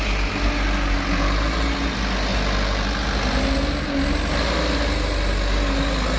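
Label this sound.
truck engine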